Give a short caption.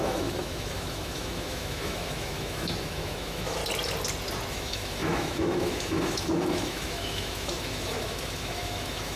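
Urad dal vadas frying in hot oil in a kadhai: a steady sizzle with scattered crackles and pops.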